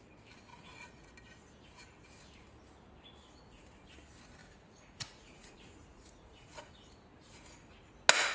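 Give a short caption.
A stiff brush sweeps wood shavings in about ten even strokes.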